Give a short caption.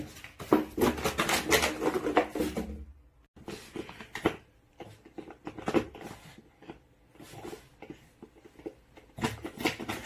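Thin plastic PET bottle crinkling and crackling as a French bulldog chews and crushes it in its jaws.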